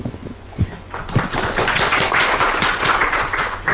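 Audience applauding, building up about a second in and dying away near the end.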